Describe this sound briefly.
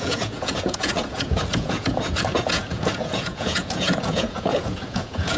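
Hand blades shaving bark off wooden poles.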